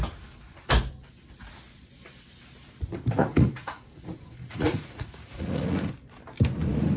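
Several sharp knocks and thumps with bursts of rustling handling noise as a person sits down at a table and moves things on it; the loudest knock comes a little past the middle.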